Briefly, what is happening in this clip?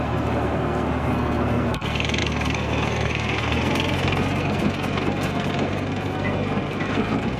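M1 Abrams tank driving across rough ground: a steady mechanical engine and running-gear noise.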